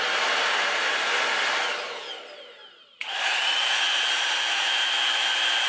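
Two hair dryers run on high one after the other, a CHI Pro and a Dyson-lookalike Amazon dryer. The first blows a steady rush of air for about two seconds and then winds down. The second switches on abruptly about three seconds in, a rush of air with a steady high whine over it. Of the two, the CHI has the higher, ringing pitch and the Amazon dryer the lower rumble.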